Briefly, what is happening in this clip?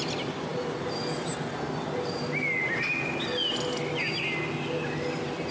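Small birds chirping and whistling.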